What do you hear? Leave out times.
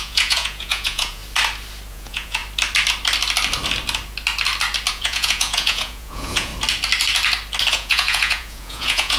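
Typing on a computer keyboard: bursts of quick keystrokes broken by short pauses.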